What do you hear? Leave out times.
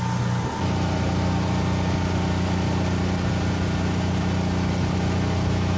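Boat engine running steadily, a low drone of even tones.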